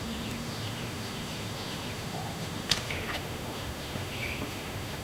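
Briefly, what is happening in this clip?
Birds singing.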